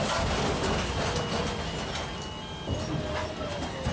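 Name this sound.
dumpster grinder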